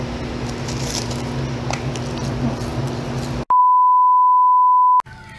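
A colour-bars test beep: a single steady 1 kHz reference tone lasting about a second and a half, cutting in and off abruptly. It is louder than the steady low background hum that comes before it.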